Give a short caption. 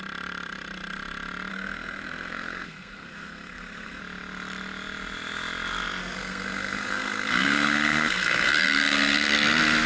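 Dirt bike engines running and revving up and down with the throttle.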